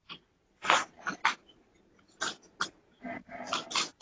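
A person breathing hard with effort: short, sharp, noisy breaths and puffs, about eight of them, coming closer together near the end.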